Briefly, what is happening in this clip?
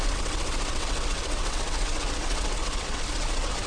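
A short burst of laughter.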